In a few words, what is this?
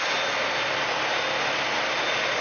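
skid steer engine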